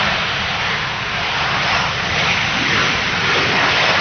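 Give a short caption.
Boeing 737-800's CFM56 jet engines on the landing rollout.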